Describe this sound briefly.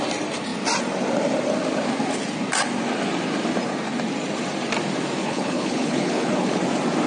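Steady rumble of vehicle engines and traffic, with a few sharp clacks of a skateboard on concrete scattered through it.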